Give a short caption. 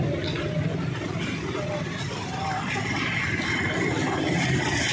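Roadside traffic: motor vehicle engines running and passing.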